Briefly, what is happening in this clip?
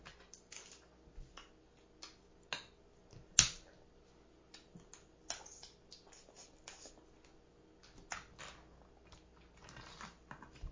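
Crab legs being eaten close to the microphone: irregular sharp snaps and clicks of shell cracking.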